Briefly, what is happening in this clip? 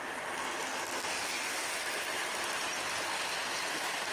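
HO-scale model train running past on its track: a steady, even rush of metal wheels rolling on the rails, with faint light clicks.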